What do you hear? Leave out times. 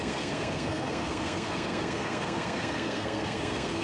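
Diesel locomotive passing at the head of a long train of empty flat wagons.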